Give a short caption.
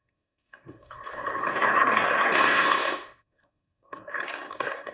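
Marbles rolling down the winding grooves of a HABA wooden marble-run slope.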